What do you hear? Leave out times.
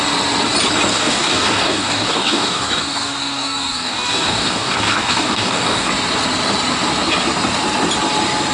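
A John Deere 850K crawler dozer's six-cylinder diesel engine idling.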